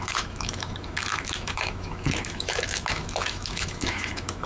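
Foil wrapper of a trading card pack crinkling and crackling in quick irregular crackles as hands fumble at tearing it open.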